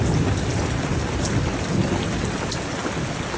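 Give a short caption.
Heavy rain hissing steadily, with a few close drops ticking.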